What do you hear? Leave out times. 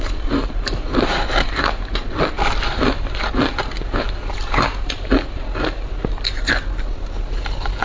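Matcha shaved ice being bitten and chewed close to a clip-on microphone.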